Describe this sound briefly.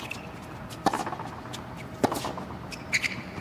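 Tennis rally on a hard court.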